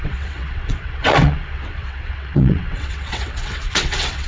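Hands handling a shrink-wrapped trading card box: swishes and crinkling of the plastic wrap, with a sharp knock about two and a half seconds in.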